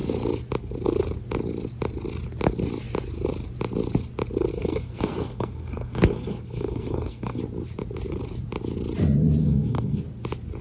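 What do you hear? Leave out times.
Tabby cat purring steadily close to the microphone.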